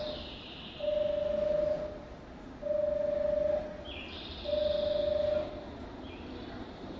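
Station platform warning tone: a steady beep of about a second, repeated roughly every two seconds and stopping about five and a half seconds in, signalling an oncoming train. A higher chirping sound comes twice.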